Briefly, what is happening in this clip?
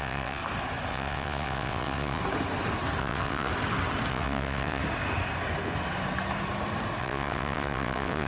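Steady jet whine and rumble from a Boeing 737-700 on the apron during pushback and engine start.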